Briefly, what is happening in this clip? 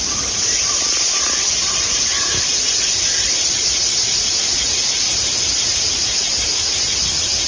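Steady high-pitched insect chorus of a summer forest.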